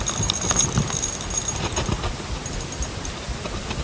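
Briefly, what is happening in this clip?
Close handling noise of fishing tackle and the body-worn camera.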